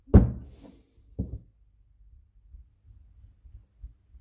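A spanner unscrewing the main jet from an Amal Concentric carburettor. It gives one sharp metallic click about a third of a second in, then a softer knock about a second later, then faint small clicks as the parts are handled.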